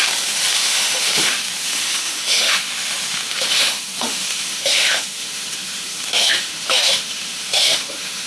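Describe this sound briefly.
Metal spatula scraping and tossing rice vermicelli in a wok over a steady sizzle of frying.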